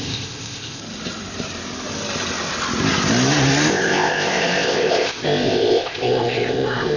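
Enduro motorcycle engine coming up loud as the bike ploughs through a deep water splash about three and a half seconds in, with the rush of sprayed water. The engine then holds a steady note that breaks off briefly twice.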